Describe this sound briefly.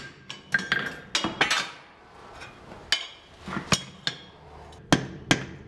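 Hand hammer striking steel on an anvil, driving a chisel and knocking on a forge-welded billet to peel its steel can off.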